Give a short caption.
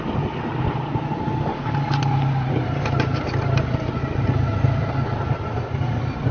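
Motorcycle engine running steadily.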